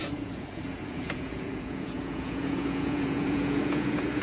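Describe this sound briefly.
Road traffic going by.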